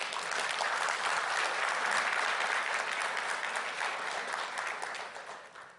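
Audience applauding: many hands clapping together, starting right at the opening, building within a second, then fading away near the end.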